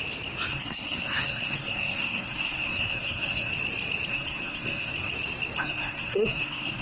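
Night insects chirring steadily in a high, rapid pulsing trill. A brief, louder low sound comes about six seconds in.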